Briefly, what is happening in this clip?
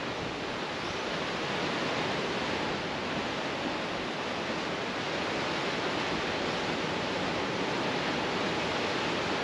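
Sea surf breaking and washing over a rocky, stony shore.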